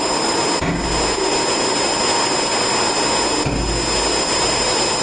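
Steady loud rushing noise with faint high steady whine tones, broken by two short low rumbles, one about a second in and one near four seconds in.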